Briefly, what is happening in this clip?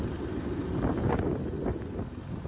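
Heavy wind buffeting the microphone of a moving vehicle, over a steady road and engine rumble.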